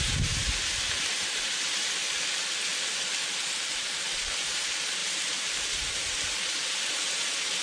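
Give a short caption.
Marinated steak strips and bell peppers sizzling steadily on a Blackstone flat-top griddle, giving off an even hiss.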